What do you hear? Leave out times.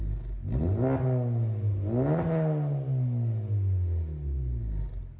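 Honda Civic Type R FK8's turbocharged 2.0-litre four-cylinder, breathing through a custom 3-inch exhaust with one middle silencer and a Miltek decat, revved in four quick throttle blips while standing still, each rising sharply and falling back.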